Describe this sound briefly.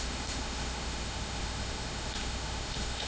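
Computer keyboard keys pressed in a few sparse, faint clicks.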